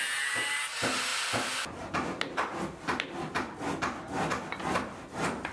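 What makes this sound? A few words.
angle grinder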